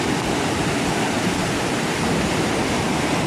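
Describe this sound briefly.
Swollen, muddy river rushing fast over rocks and boulders: a steady rush of water.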